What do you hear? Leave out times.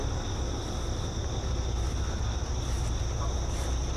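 Crickets singing in a steady, continuous high trill over a low rumble.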